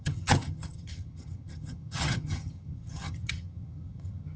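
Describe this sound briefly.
Knife scraping and cutting through thick, soft freezer frost, giving scattered scrapes and crunches.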